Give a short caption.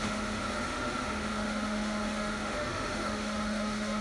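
Railway wheel lathe turning a train wheel and cutting its tread to reprofile a wheel damaged on slippery autumn rails. A loud, steady machine hum with a few held tones starts suddenly.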